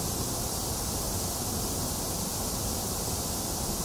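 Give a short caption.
Steady white noise: an even, unchanging hiss with no drops or other events.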